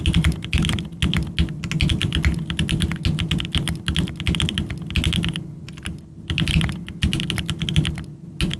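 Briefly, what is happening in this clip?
Typing on a Think6.5 V2 aluminium 65% mechanical keyboard with lubed and filmed Mauve linear switches and PBT keycaps: a rapid, irregular run of keystrokes with a few brief pauses.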